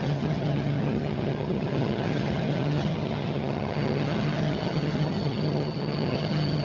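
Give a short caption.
Freight train wagons rolling past at close range with a dense, steady rumble and clatter over the rail joints.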